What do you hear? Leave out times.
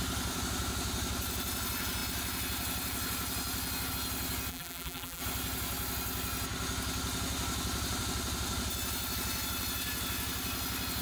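Large sawmill bandsaw running steadily while ripping boards of soft albasia wood.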